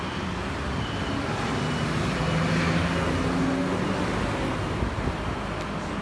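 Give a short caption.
Road traffic on a city street, with a city bus driving past close by.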